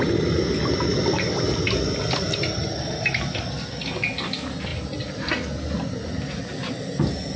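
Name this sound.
oil pouring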